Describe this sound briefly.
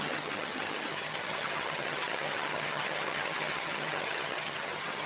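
Steady rushing of a forest stream.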